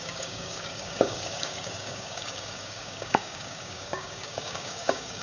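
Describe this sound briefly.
Chicken karahi sizzling and bubbling in a metal pot as a spoon stirs it. A few sharp knocks come at uneven intervals as the spoon hits the pot.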